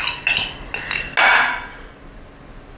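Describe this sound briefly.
Metal spoon clinking against a ceramic bowl while sauce is scooped out: a quick run of about ten light clinks with short ringing.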